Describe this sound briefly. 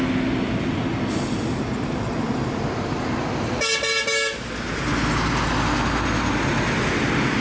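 Twin-engine Airbus A320-family jet airliner passing overhead and climbing away.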